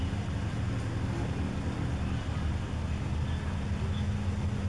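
A steady low mechanical hum with a faint held drone, unchanging throughout.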